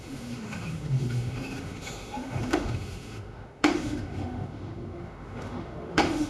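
Steel ladle stirring a thick yogurt and gram-flour batter in a stainless steel pot, with soft scraping and the ladle clinking sharply against the pot three times.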